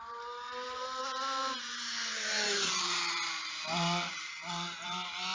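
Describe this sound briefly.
Modified 30.5cc two-stroke gasoline engine of an HPI Baja radio-controlled buggy on high-speed runs, its buzz rising and falling in pitch with the throttle as it passes.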